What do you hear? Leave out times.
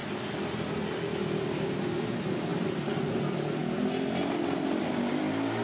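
Street traffic with a motor vehicle engine running.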